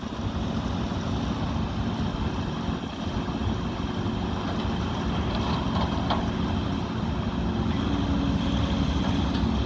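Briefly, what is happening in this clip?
2013 Link-Belt 130X3 hydraulic excavator's diesel engine running steadily under hydraulic load as the boom and bucket are worked.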